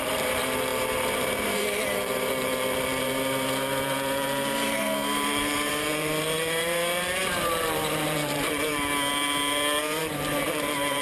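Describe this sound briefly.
Intrepid-Maxter KZ shifter kart's 125cc two-stroke engine heard from on board at racing speed. Its pitch climbs on the straights and drops sharply again and again as the kart shifts and brakes for corners.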